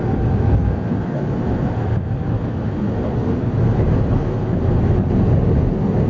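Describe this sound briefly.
Train running, a steady low rumble of wheels and motors that slowly grows louder.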